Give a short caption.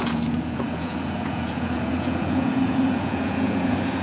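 Hyundai crawler excavator's diesel engine running steadily under load, with the bucket scraping and crunching into rock and soil a few times.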